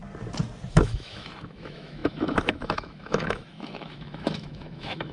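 Irregular clicks and knocks from someone moving around a zero-turn mower and handling its parts, with one sharper knock about half a second in.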